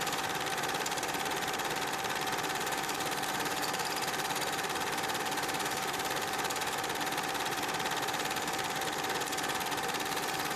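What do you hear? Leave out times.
Super 8 film projector running: a steady mechanical whir with a constant whine that does not change.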